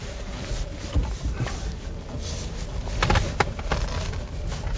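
Cabin noise inside a Nissan Leaf electric car rolling slowly: a low rumble, with a few light knocks about a second in and around the middle.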